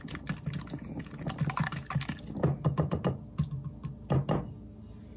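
Wire whisk beating an egg mixture in a glass bowl: a quick, even run of clicks against the glass, a few a second. About four and a half seconds in come two sharp knocks as the whisk is tapped on the bowl's rim.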